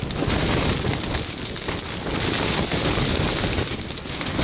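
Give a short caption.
A strong windstorm buffeting a small camping tent.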